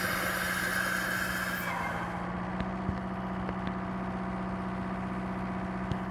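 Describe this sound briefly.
Truck-mounted water-bore drilling rig running steadily, its engine and air compressor droning, with water and air gushing from the bore's discharge pipe.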